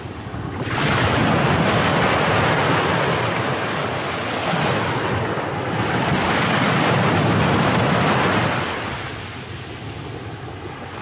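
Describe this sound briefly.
Ocean surf breaking and washing up a sandy beach.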